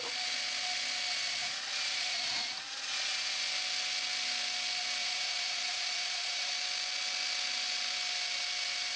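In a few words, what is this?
wire brush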